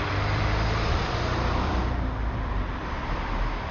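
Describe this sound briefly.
Car driving on a road: steady engine rumble and tyre noise, with the engine note rising a few times as it speeds up.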